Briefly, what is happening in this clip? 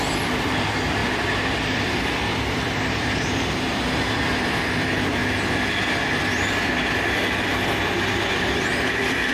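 Jet airliner engines running at taxi power.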